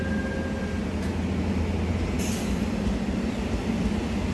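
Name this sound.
electric train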